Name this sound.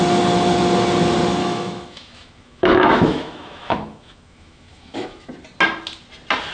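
hand saw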